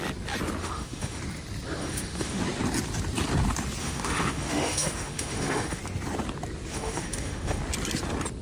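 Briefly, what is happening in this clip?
Wind buffeting the microphone with a low rushing noise, with irregular clicks and knocks scattered throughout.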